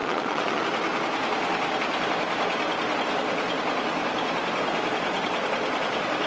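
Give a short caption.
Steady, loud running noise of a flatbed rice dryer's machinery, its blower and motors working without a break while the rice-hull furnace is fired.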